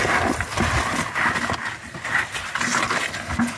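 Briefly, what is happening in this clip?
Aged cattle manure being tipped from a bucket and worked around the base of a young tree.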